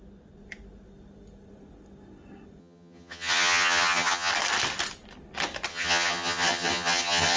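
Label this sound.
plastic bag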